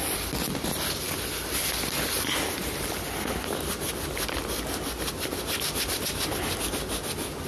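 Wax crayon scratching on drawing paper in faint, irregular strokes, with a few small clicks and taps between them.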